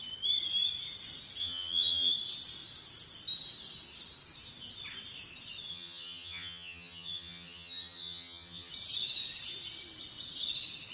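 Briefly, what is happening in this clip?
Birds chirping and singing in several bouts of quick, high phrases, with short lulls between them.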